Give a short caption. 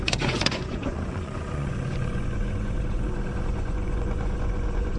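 Boat outboard motor running steadily under way.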